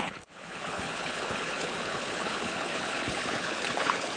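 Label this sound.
stream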